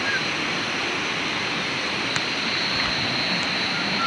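Steady rushing of river water, with a faint high steady insect-like tone running through it. A few short, thin, high tones come just after the start and again near the end.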